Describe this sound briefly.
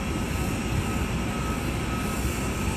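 Air Force One, a VC-25A (Boeing 747), running while parked: a steady jet whine and rush with several constant pitches. The whine holds level throughout.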